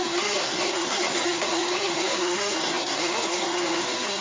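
Tool-and-cutter grinder running a coarse abrasive wheel, a steady motor tone with a rushing noise over it, fading near the end.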